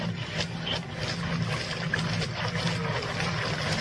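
A steady low motor hum, with short scratchy scraping sounds over it from a coconut being husked by hand and its white flesh grated out of the half shell.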